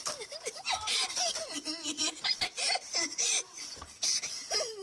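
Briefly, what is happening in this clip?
Children laughing hard in repeated bursts.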